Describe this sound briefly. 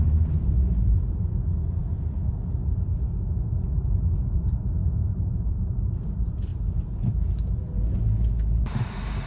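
Car driving, with a steady low road-and-engine rumble.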